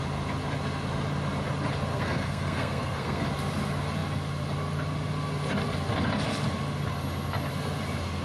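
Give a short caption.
Fiat Kobelco EX355 crawler excavator working: its diesel engine runs at a steady note with a steady whine above it, while the bucket digs gravel, giving a few sharp knocks.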